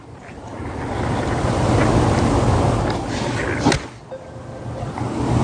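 A lob wedge strikes a golf ball once on a short 40-yard pitch: a single sharp, crisp click about three and a half seconds in, over steady outdoor background noise.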